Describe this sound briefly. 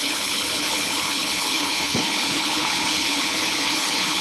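Band sawmill running, its blade cutting through a teak log: a steady whine with several tones over a strong hiss.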